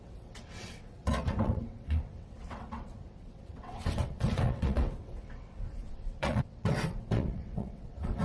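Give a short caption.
Kitchen prep clatter: scattered knocks and clinks of a kitchen knife, a small stainless bowl and other utensils handled and set down on a stainless steel counter and sink, in several short clusters.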